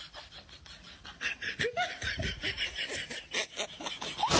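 A person laughing in short, choppy bursts, starting about one and a half seconds in and loudest near the end.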